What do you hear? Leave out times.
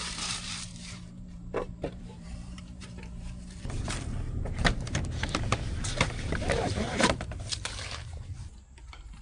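Scattered clicks, knocks and metal clatter of hand tools and hardware being handled during a ductless mini-split install, over a steady low hum that shifts abruptly a few times.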